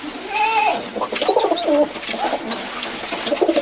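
Domestic pigeons cooing softly: a few short coos, each rising and falling in pitch.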